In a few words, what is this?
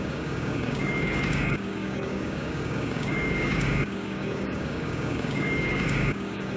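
background music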